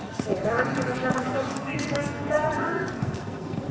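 Hoofbeats of a horse cantering on a sand show-jumping arena. A high-pitched call rises and falls over them from about half a second to three seconds in.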